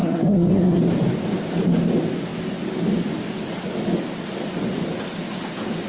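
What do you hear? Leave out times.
Rolling thunder over steady rain.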